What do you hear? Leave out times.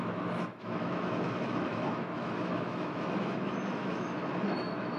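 HB-E300 hybrid railcar rolling slowly into a station platform, heard from inside the train: steady running noise over a low hum.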